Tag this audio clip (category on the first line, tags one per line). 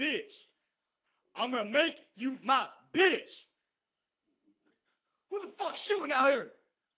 Speech > Solo speech
combat
enemy
fighting
gasp
goon
Henchman
punch
thug